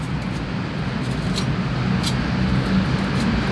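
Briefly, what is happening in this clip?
Steady low rumbling background noise that swells slightly.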